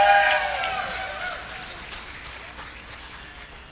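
Audience cheering and applauding: loud voices calling out together at the start, then the clapping dies away.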